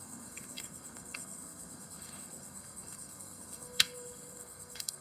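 Steady high-pitched insect chirring like crickets, with a few faint ticks and one sharp metallic click about four seconds in, as a flathead screwdriver loosens the breaker-points adjustment screws.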